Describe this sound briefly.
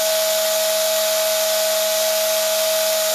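Cordless drill with a 5 mm Dexter glass bit, run with light pressure against a glass test tube to bore a hole.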